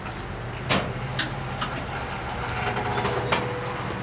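Old studded wooden gate doors being worked open: a sharp knock about a second in, lighter clicks after it and near the end, and a faint drawn-out creak in the second half, over a steady low hum.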